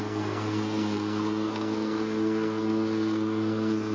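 Makita DLM382 battery-powered lawn mower running under load as it is pushed through grass: its motor and spinning blade give a steady hum.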